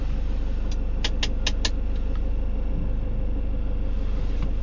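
Peugeot Boxer camper van's engine running with a steady low hum, heard from inside the cab. Four sharp clicks come in quick succession about a second in.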